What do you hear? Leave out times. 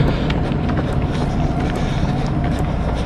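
Steady low outdoor rumble with the faint irregular tapping of footsteps on a paved footpath.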